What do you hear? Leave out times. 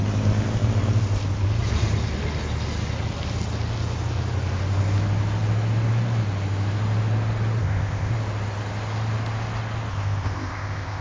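Classic cars' engines pulling away at low speed, among them a 1951 Chevrolet Sedan Delivery.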